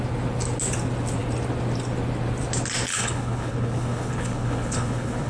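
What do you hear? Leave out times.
Snow crab leg shells cracked and snapped apart by hand: sharp, irregular cracks.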